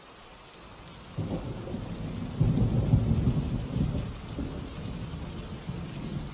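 A deep rumble comes in suddenly about one and a half seconds in, swells a second later and slowly dies away, over a steady soft hiss.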